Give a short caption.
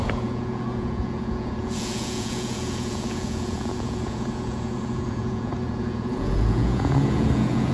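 Class 170 Turbostar diesel multiple unit rolling into the platform.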